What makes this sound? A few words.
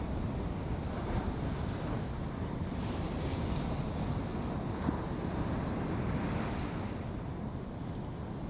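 ocean surf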